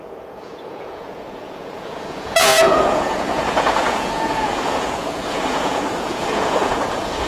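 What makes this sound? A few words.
train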